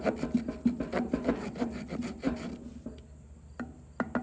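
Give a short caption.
Victorinox Swiss Army Hiker pocket knife's small wood saw cutting damp wood in quick back-and-forth strokes.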